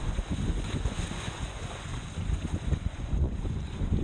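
Rushing water and heavy wind buffeting on the microphone of an action camera carried down a water slide by the rider, a steady gusty rush.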